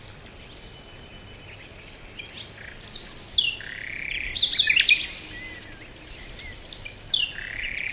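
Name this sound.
flamingo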